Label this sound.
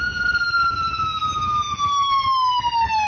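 siren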